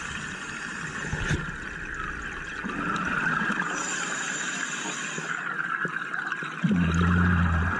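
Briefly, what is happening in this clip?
Underwater sound of a compressor (hookah) diver's breathing gear.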